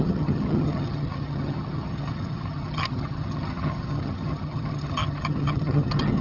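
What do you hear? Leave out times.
Bicycle rolling along a paved path, heard from a handlebar-mounted GoPro Hero 2: steady rumble of tyres and wind on the microphone, with a few sharp knocks and rattles from bumps.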